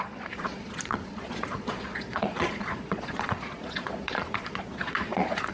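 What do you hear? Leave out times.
Siberian husky chewing an alligator-shaped chew treat: irregular crunching and gnawing.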